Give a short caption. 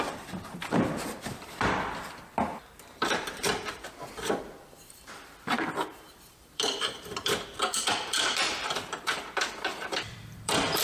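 Irregular clicks, knocks and plastic rattles as the retaining pieces of a pickup's radiator are pried off and handled.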